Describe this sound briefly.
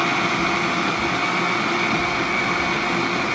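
Electric countertop blender running steadily, its motor whining as it churns a thick fruit smoothie of mango, chia seeds, apple juice and water.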